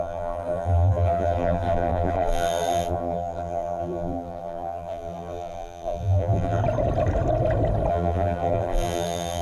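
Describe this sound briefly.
Scuba breathing underwater through an open-circuit regulator.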